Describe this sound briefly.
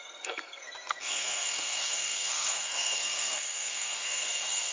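Electric hair dryer blowing on a wet watercolour wash to dry it.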